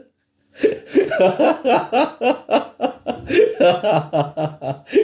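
A man laughing heartily: a long run of short, rapid laugh pulses starting about a second in.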